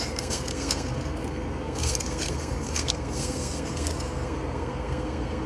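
Steady low rumble and hum inside a moving vehicle's cabin, with scattered light rattles and clicks.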